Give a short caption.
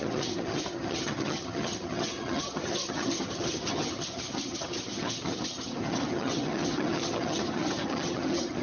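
A 15-inch gauge miniature steam locomotive running along the line, heard from the coach behind it: a rapid, regular beat and steam hissing over the steady rumble of wheels on rail.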